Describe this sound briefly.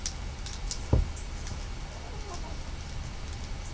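Scissors snipping folded paper in a few light, scattered cuts.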